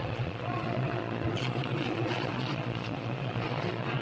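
A steady low hum fills the sports hall, with faint voices and a quick cluster of sharp taps a little over one and a half seconds in.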